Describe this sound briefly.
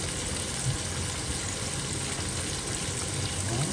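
Sea bass fillets frying in hot oil in a non-stick pan, a steady sizzle broken by a few sharp pops and clicks.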